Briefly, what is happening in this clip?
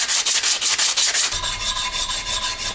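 Quick repeated rasping strokes of a hand file and sandpaper smoothing hardened putty on a vise body.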